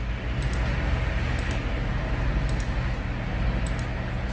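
A handful of light computer mouse clicks, irregularly spaced, over a steady low electrical hum.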